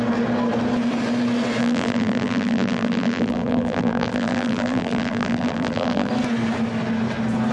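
Racing hydroplanes' two-stroke outboard motors running flat out as the boats race past, a steady droning engine note.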